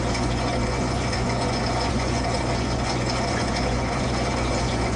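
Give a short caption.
Steady hum of aquarium filters (a Fluval FX5 canister and an Aquaclear 110 hang-on) running, with a soft watery hiss.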